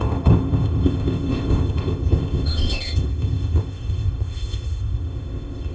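Diesel car driving on the road: steady engine and road rumble, with a brief run of high chirps about two and a half seconds in.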